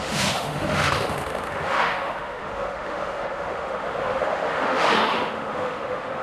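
A car driving on a road: a steady rush of tyre and wind noise with a faint low engine drone, and four brief whooshes of passing traffic, the last about five seconds in.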